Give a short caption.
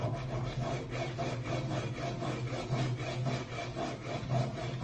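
Sanding block with coarse 40-grit paper scraping rapidly back and forth along a snooker cushion's rubber nose, taking out knife marks to shape its curve.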